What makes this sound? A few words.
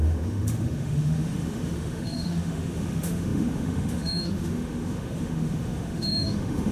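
elevator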